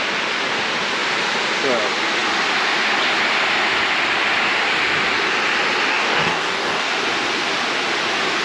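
Water pouring over a low weir across a creek, a steady, unbroken rushing.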